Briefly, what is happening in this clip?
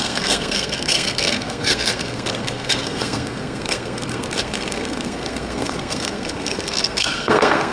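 Utility knife cutting and trimming the edge of a leather sole blank, a string of short scraping cuts.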